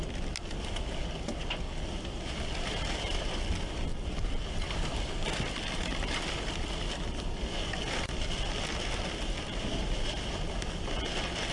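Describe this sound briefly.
Tornado winds blowing against a house, picked up by a home security camera's microphone: a loud, steady rumble with wind buffeting the microphone and a few scattered sharp clicks.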